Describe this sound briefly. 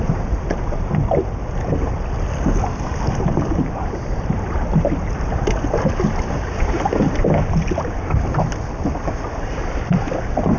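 Small waves slapping against the hull of an inflatable boat, irregular little knocks over wind noise on the microphone.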